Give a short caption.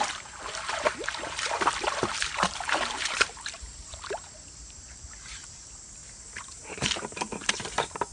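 Shallow river water splashing and sloshing irregularly as a person wades and handles a collapsible umbrella fish trap net.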